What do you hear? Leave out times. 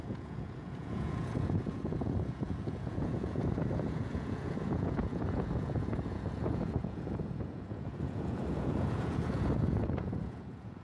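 Honda motorcycle under way on a road.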